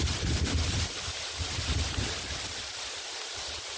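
Wind buffeting the microphone in low, rumbling gusts for about the first two seconds, then easing off to a faint hiss.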